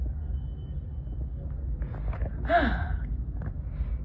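A single short, breathy vocal sound falling in pitch, like a sigh, near the end, over a low steady rumble of handling noise.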